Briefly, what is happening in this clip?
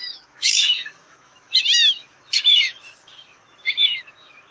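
Fulvous whistling ducks whistling.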